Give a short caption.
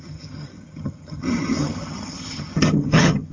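Handling noise from the recording device's microphone: irregular rubbing, scraping and bumping against a hand or clothing.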